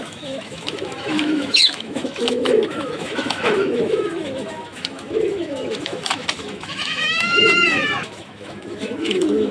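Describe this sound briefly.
Fancy pigeons cooing over and over, several birds' low coos overlapping.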